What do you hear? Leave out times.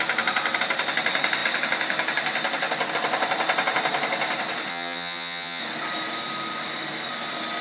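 Hydraulic breaker on a backhoe hammering pavement with rapid, steady blows.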